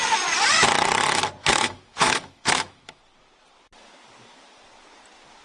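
Electric power tool running hard for about two seconds, its pitch falling as it works, then three short bursts about half a second apart.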